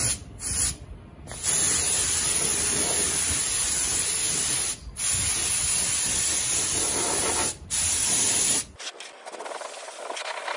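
Compressed-air paint spray gun hissing as basecoat is sprayed onto a motorcycle fuel tank. It starts with a few short bursts, then runs in long steady passes broken by two brief pauses, and stops abruptly about three-quarters of the way through.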